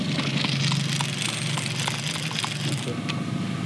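Boat motor running steadily at trolling speed, a low even hum, with a steady hiss over it that drops away about three seconds in.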